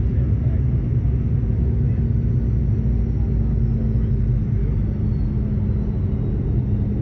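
Steady low rumble of an airliner rolling along the runway after landing, heard from inside the cabin, with a constant droning hum over it.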